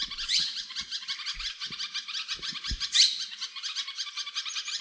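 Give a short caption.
A flock of plum-headed parakeets chattering and squawking in a dense, continuous chorus of rapid notes.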